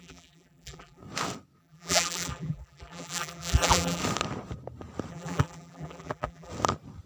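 Plastic and paper packaging rustling and crinkling in irregular short bursts as a toy truck is unwrapped by hand.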